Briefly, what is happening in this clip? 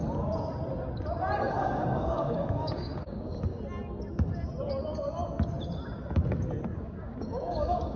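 Basketball being dribbled on a hardwood court, with repeated bounces, alongside players' calls and voices in a large hall.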